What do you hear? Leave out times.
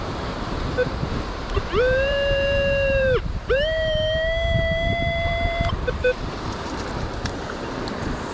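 Metal detector audio signalling over wet beach sand.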